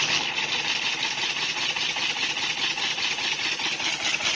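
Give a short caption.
Homemade model steam engine running fast on compressed air, with a rapid, even beat of exhaust and mechanical clatter.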